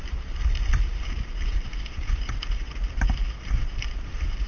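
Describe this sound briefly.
Mountain bike rolling along a gravel track: a steady rumble of tyres and wind on the bike-mounted camera's microphone.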